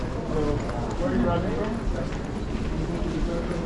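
Indistinct voices of people talking in a large airport hall, over a steady low hum, with footsteps as people walk through.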